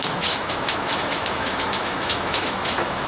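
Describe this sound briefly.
Bobbins wound with silk cord clicking and clacking against one another and the braiding stand as they are lifted and moved one by one while a cord is braided.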